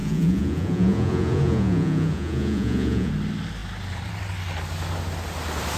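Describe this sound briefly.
Ram 2500 Power Wagon's 6.4-litre Hemi V8 revving up and down as the truck drives through mud, with mud and water splashing off the tyres.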